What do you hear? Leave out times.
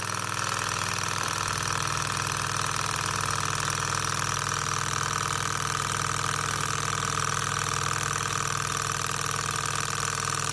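PM Research Peanut Rider Stirling engine running steadily: an even mechanical hum from the engine turning over.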